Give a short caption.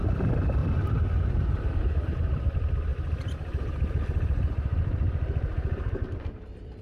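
Honda motor scooter running at low speed with wind and road rumble.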